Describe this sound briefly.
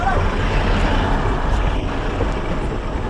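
Steady low rumble of heavy truck engines running nearby.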